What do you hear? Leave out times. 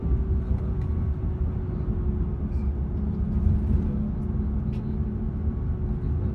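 Steady low rumble of engine and road noise inside a moving road vehicle, with a faint steady hum above it.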